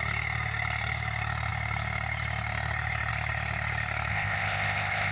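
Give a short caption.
Farm tractor's diesel engine running as the tractor drives closer, growing gradually louder.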